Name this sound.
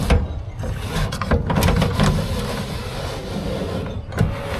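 van door lock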